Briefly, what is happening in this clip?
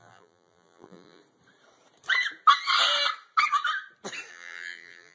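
A dog and a cat squaring off.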